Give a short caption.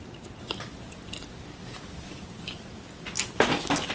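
Close-miked chewing and biting of food, with crisp crunches and clicks, including bites into a crisp ten-won bread pastry.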